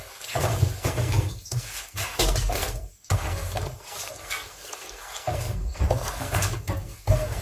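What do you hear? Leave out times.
Wooden spatula stirring a thick mix of blended strawberries, sugar and gelatin in a stainless steel pan.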